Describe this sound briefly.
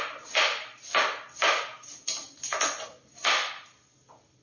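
Knife chopping on a cutting board.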